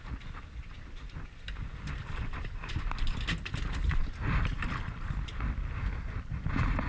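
Irregular knocks and taps on an aluminum boat's deck, scattered in small clusters, over a steady low rumble of wind and water.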